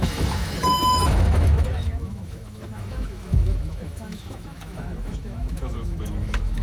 Soundscapes > Urban
Budapest metro M1 historic 1 interier
Historical subway train in Budapest